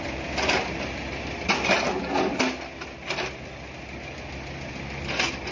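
Mini excavator's diesel engine running steadily while the machine slews and moves its boom, with a handful of sharp metallic clanks from the moving arm and bucket.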